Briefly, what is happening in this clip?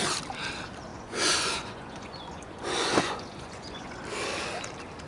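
Water splashing and sloshing in about five separate bursts as a man wading chest-deep grapples a large wels catfish with his bare hands.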